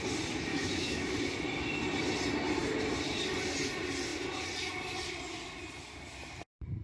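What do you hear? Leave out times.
Queensland Rail electric multiple-unit trains at a station platform. First a train passes close by with loud, dense rail running noise.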